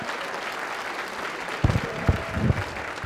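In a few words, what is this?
applause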